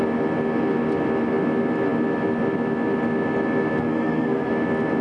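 Airbus A320 jet engines running steadily in the climb after takeoff, heard from inside the cabin: an even rushing drone with a steady high whine over lower hums.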